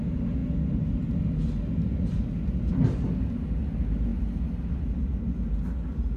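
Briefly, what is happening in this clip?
Local diesel train seen from inside the car as it slows into a station: a steady low rumble of engine and wheels, slowly dying away as it comes to a stop, with a few faint clicks.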